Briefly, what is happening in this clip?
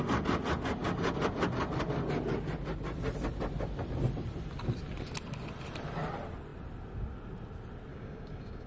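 A car engine running at low idle while the car rolls into an automatic wash bay.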